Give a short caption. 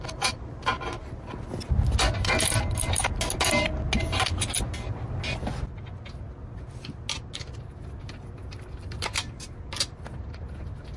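Scattered metallic clinks and rattles of wrenches, bolts and steel brackets being handled and tightened, in separate bursts of sharp ticks.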